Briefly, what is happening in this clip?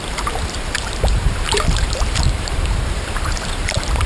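Kayak paddling on calm water: the paddle blades dip in with small splashes and drips, over a low rumble that swells and eases.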